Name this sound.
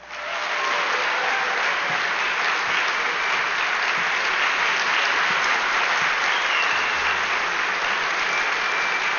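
audience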